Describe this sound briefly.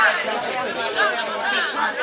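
Several voices of players and spectators calling out and chattering over one another in celebration of a goal.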